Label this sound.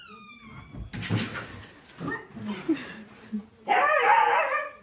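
dog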